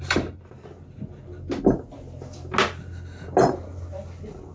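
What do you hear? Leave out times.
A hammer striking the back of a blade set into a birch log, driving it into the bark.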